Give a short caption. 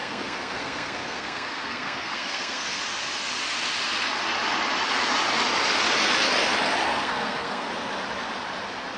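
Road traffic going by, engine and tyre noise.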